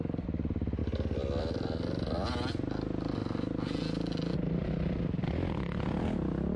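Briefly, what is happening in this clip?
Beta 350 Race Edition four-stroke single-cylinder dirt bike engine heard close from the rider's helmet, lugging at low revs through tight single track, its pitch rising and falling with the throttle. Short clacks and scrapes from the bike over the rough trail come and go throughout.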